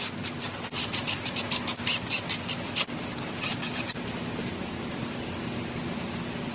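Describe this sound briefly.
Cordless drill-driver running bolts into an LS engine's timing chain cover.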